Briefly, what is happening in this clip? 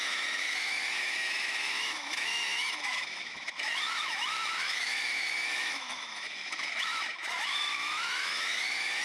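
Onboard sound of a Thunder Tiger EMTA RC monster truck driving: its brushless electric motor and geared drivetrain whining, pitch rising and falling with the throttle, with tyre and gravel noise.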